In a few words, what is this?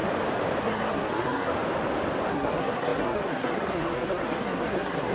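ambient noise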